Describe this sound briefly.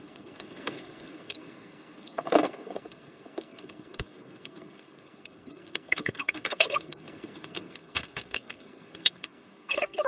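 Irregular metallic clicks and clinks of a screwdriver working the screws and parts of a Holley four-barrel carburettor as it is taken apart.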